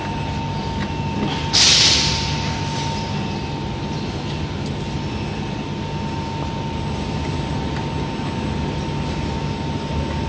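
A sudden hiss of released compressed air about one and a half seconds in, fading out over about a second, over the steady hum of the laser cutting machine with a faint steady tone.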